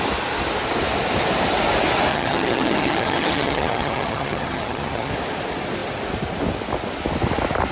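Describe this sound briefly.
Ocean surf.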